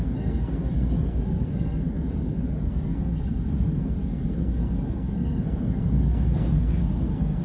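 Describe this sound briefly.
Passenger railcar running along the track, heard from inside the coach: a steady low rumble of wheels on rail.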